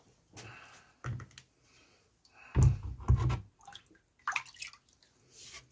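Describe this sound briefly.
Water splashing and dripping in a bowl as a sharpening stone is scrubbed with a sponge and lifted out, in short separate splashes with quiet gaps.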